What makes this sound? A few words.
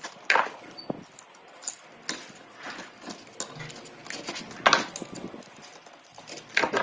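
metal tools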